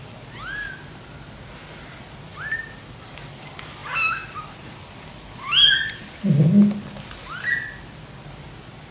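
Newborn kitten mewing: thin, high squeaks that rise in pitch, about half a dozen of them one every second and a half or so. A louder, lower short sound comes about six and a half seconds in.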